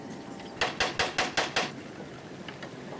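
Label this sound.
hammer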